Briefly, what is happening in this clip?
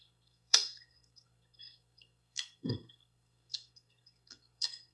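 Close-up eating sounds: wet clicks and smacks of a mouth and sauce-covered fingers while picking at and eating boiled blue crab. The sounds come scattered.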